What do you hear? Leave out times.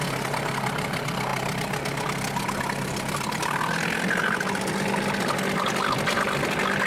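Mercury 8 hp outboard motor running at low throttle.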